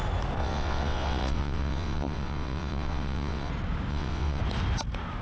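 Wind rumbling steadily on a helmet-mounted action camera's microphone, with a few small clicks and one sharp crack about five seconds in.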